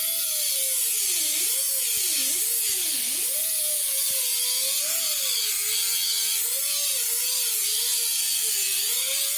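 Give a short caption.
Angle grinder cutting sheet steel: a loud, steady hiss of the disc on the metal, with the motor's pitch wavering up and down as it works.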